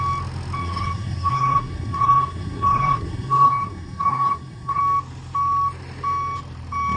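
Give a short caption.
Heavy earthmoving machinery.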